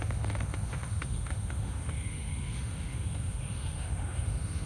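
Steady, high-pitched insect calling, over a low rumble, with a few light clicks in the first second or so.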